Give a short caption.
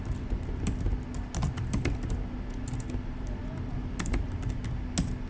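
Typing on a computer keyboard: irregular keystrokes, some in quick runs.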